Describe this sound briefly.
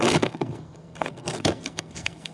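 Foil-laminated MRE oatmeal cookie pouch being torn open and crinkled by hand: a run of sharp, irregular crackles.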